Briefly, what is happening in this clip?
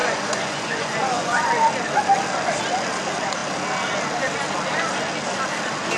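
Indistinct chatter of many spectators' voices over a steady outdoor background noise.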